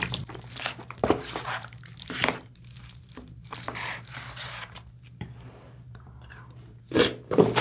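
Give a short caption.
A wooden spoon mixing cooked rice into braised kimchi stew sauce, with clacks and scrapes against the pot.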